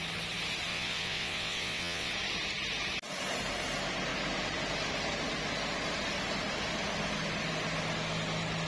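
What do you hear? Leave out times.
Band sawmill running, a steady machine drone with a constant low hum under it.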